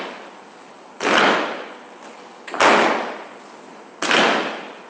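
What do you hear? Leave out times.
A group of performers stamping in unison on a wooden stage floor.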